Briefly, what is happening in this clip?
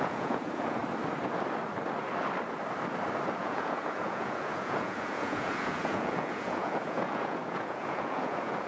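Lockheed C-5 Galaxy's four turbofan engines at takeoff thrust: a steady, even rushing noise as the aircraft lifts off and climbs away.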